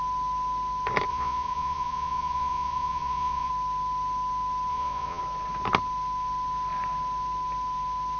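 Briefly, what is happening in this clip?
Steady 1 kHz test tone from the Maycom AH27 CB handheld's speaker.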